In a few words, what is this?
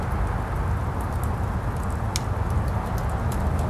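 fire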